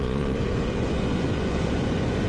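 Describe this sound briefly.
Motorcycle riding at highway speed: a steady rush of wind and road noise, with a faint hum that drifts slowly up and down in pitch.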